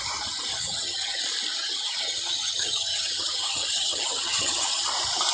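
Steady rush of flowing water from a nearby stream or waterfall, with faint low knocks underneath.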